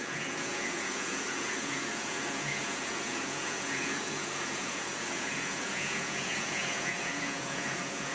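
CNC router engraving a wooden board: its spindle and the dust-extraction suction on the head make a loud, steady rushing noise with a low hum underneath.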